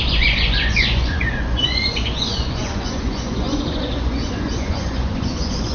Birds at Schloss Charlottenburg. People pass by in conversation, footsteps on gravel.
recorded with Tascam DR 100 mkiii